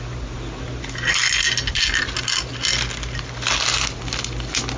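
Small glass beads clicking against a clear plastic box, with small clear plastic bead bags crinkling as they are handled. There is a crinkly stretch about a second in, then scattered light clicks, the sharpest just before the end.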